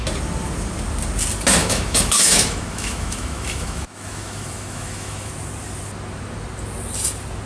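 Metal parts of an old Royal typewriter scraping and clattering as its carriage is handled, with two short loud scrapes about one and a half seconds in. After that comes only a steady low hum.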